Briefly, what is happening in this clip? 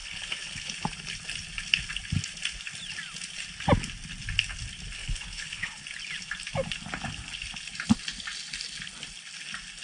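Underwater sea noise picked up by a camera in a waterproof housing.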